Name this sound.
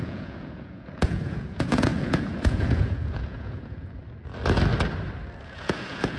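fireworks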